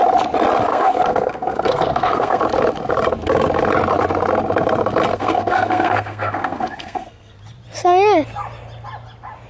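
Rattle and rolling noise of riding over a rough dirt path, with wind on the microphone, dying away about seven seconds in as the rider comes to a stop. A brief wavering vocal sound follows about a second later.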